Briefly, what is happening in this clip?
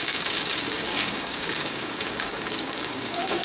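Oil sizzling steadily as sweet rice-and-jaggery paniyaram batter fries in the wells of a paniyaram pan. A few sharp clicks come as a metal skewer turns the dumplings in the pan.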